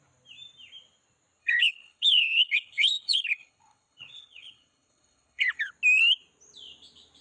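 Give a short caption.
Black-breasted Oriental magpie-robin singing.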